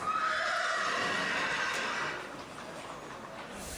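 A horse whinnying once, a call of about two seconds that fades away.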